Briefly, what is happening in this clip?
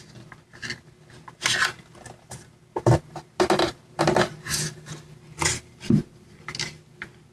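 A square of origami paper being handled and folded by hand: irregular rustling and crackling.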